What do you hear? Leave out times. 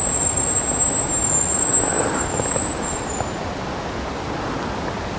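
A hazel-grouse whistle.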